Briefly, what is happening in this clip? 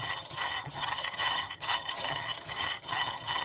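Raw peanuts being stirred with a silicone spatula as they dry-roast in a nonstick pan: a steady rattle and scrape of nuts tumbling against the pan, with many sharp clicks.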